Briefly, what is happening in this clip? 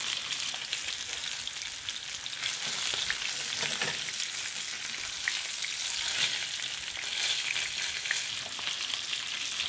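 Flatfish frying in hot oil in two frying pans, making a steady sizzle. A few light spatula scrapes come as the fish is turned over.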